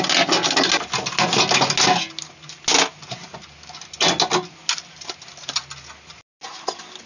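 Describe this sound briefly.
A microwave oven being taken apart by hand: a screwdriver turning out screws, and plastic and sheet-metal parts clicking, rattling and clattering as they are worked loose and handled.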